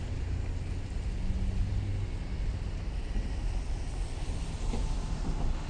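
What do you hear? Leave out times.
Street traffic on a rain-soaked avenue: tyres hissing on wet pavement.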